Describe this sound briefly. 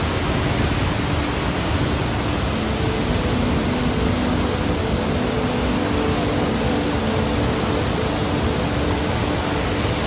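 Lundbreck Falls, a waterfall on the Crowsnest River, rushing steadily: a loud, even hiss of falling water with no breaks.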